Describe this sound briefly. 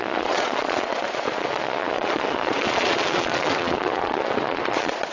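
Fireworks and firecrackers going off in a dense, continuous barrage of pops and crackles.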